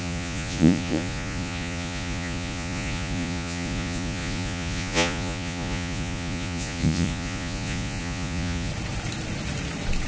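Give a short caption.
Steady rain falling on tree leaves and leaf-covered ground, with a few louder single drops landing close by.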